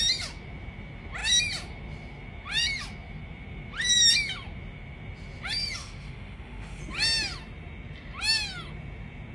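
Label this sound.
cat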